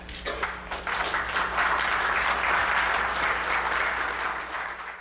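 Audience applauding, starting about half a second in, swelling and then cut off abruptly near the end.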